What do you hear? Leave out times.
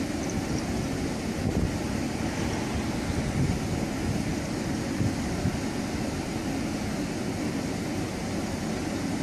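Wind buffeting the microphone over a steady low rumble.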